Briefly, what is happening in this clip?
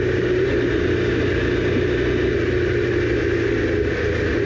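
Triumph Daytona 955i's inline three-cylinder engine running at cruising speed, its pitch dipping and rising a few times as the throttle is rolled off and on, over steady wind rush.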